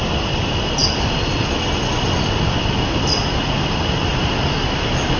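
Insects trilling steadily on several high pitches, with a handful of short, high bird chirps scattered through, over a low background rumble.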